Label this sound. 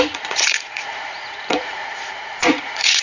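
axe chopping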